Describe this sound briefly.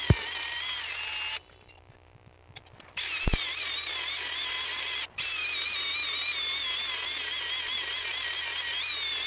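Metal lathe running while a cutting tool machines the bore of a part held in a four-jaw chuck.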